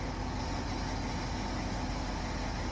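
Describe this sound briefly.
FS D.345 diesel-electric locomotive idling steadily at a standstill, its engine giving an even, unchanging hum.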